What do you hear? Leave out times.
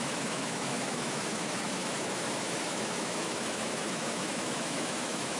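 Steady rushing hiss of a waterfall cascading over granite boulders, even throughout.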